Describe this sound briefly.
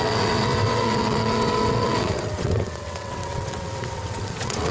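A small boat's outboard motor running with wind and water noise, under a yelping siren from a passing navy patrol boat.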